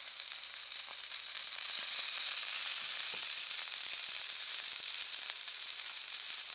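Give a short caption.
Thick elk steak searing in hot fat in an enamelled pan.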